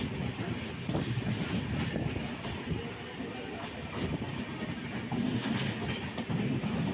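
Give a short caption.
Two express trains crossing at speed on adjacent tracks, heard through the open barred window of one of the moving coaches: the passing Dhanbad–Alappuzha Express's coaches rushing by with a steady loud rumble and a clatter of wheels over rail joints.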